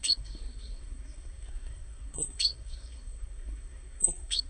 Luttons, UK - blue tit foraging ...
Blue tit foraging ...variety of calls in a variety of pitches ... bird calls from great tit ... blackbird ... wood pigeon ... lavalier mics in parabolic ... background noise ... including a bird scarer ...